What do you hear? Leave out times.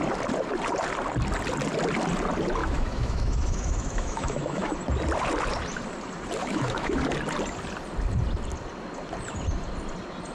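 Double-bladed kayak paddle strokes.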